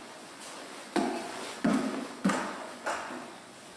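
Footsteps of bare feet climbing short wooden steps: four knocks about half a second apart, the second the loudest.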